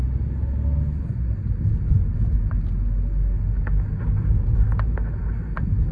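Ford Courier's 1.5-litre, 100 hp engine and its tyres on the road, a steady low rumble heard from inside the cabin while driving, with a few faint clicks or knocks.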